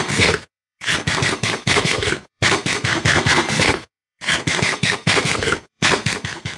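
A dog crunching dry kibble: bursts of crisp crunches, each about a second and a half long, broken by short silent gaps and repeating about five times.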